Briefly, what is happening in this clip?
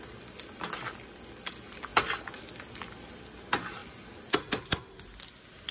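Sliced garlic sizzling in olive oil in a frying pan, a steady crackling hiss. A spoon stirs linguine in a pot of boiling water.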